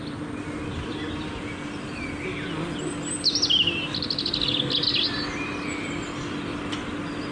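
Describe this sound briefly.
Songbird chirping faintly.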